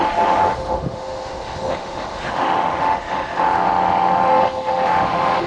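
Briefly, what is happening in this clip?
Steam traction engine running with its flat belt driving a sawmill.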